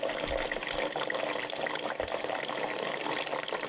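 A thin stream of water pouring steadily from a SimPure countertop reverse-osmosis dispenser's spout into a plastic measuring cup. This is the flush cycle, which purges the machine's internal tank of its first water.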